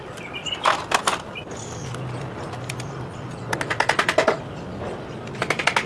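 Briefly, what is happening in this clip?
Impact driver driving screws into treated lumber framing.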